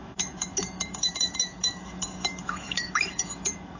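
Metal spoon stirring coffee in a ceramic mug, clinking against the sides in a quick run of sharp, ringing taps that starts about half a second in, as creamer is mixed in.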